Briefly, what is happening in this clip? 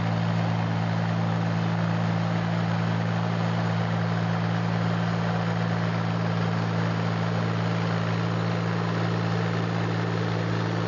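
Yanmar FX175 compact tractor's diesel engine running steadily while driving a rear rotary tiller.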